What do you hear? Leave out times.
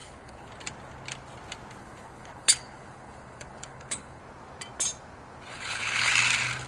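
Car scissor jack worked by its rod crank handle: scattered sharp metal clicks and clinks from the crank and jack.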